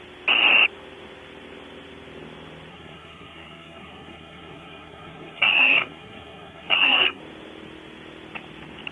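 Barn owl giving three short, harsh calls: one about half a second in, then two more close together later on. A steady low hum runs underneath.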